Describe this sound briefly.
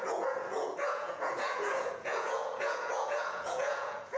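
Several shelter dogs barking over one another almost without a break, in a kennel ward with concrete floors and block walls.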